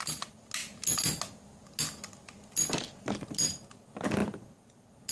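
Two Metal Fight Beyblade tops, Grand Ketos and Aries, colliding as they spin in a plastic stadium: irregular sharp metallic clinks with a short ring, about a dozen in all, with a heavier knock about four seconds in.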